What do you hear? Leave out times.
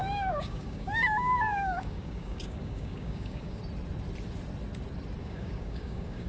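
Kittens mewing.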